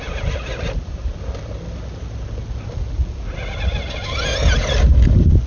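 Electric RC rock crawler's motor and drivetrain whining in two bursts as it climbs a rock slab, the pitch rising about four and a half seconds in. A low wind rumble on the microphone runs underneath and swells into a loud gust near the end.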